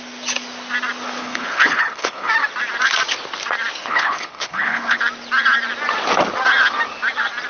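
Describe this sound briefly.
A flock of wild geese calling in flight: many short honks, faint and repeated throughout. A few sharp knocks cut in.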